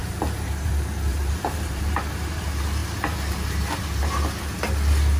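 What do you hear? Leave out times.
Tomato pieces frying in a little oil and turmeric in a frying pan, sizzling while a wooden spatula stirs and scrapes them against the pan.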